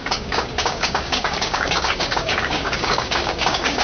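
Small crowd applauding: many irregular, overlapping hand claps that begin suddenly and carry on steadily.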